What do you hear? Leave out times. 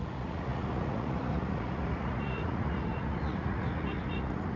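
Outdoor ambience: a steady low background rumble with small birds chirping briefly now and then and a few scattered clicks.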